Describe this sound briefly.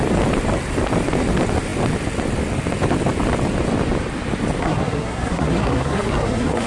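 Steady wind rushing over the microphone of a moving rider, with road and traffic noise underneath.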